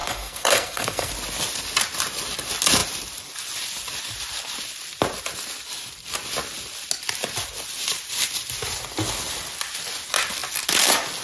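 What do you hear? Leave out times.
Plastic bubble wrap crinkling and rustling as hands pull it open and unwrap it, with sharp crackles now and then.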